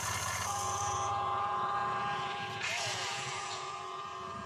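Small electric motors and plastic gearboxes of an RC excavator running as it slews its arm and digs: a steady whine with a fast gear rattle, and a short scrape of the bucket about three seconds in.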